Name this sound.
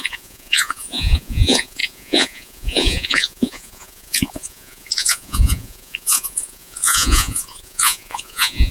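bread tearing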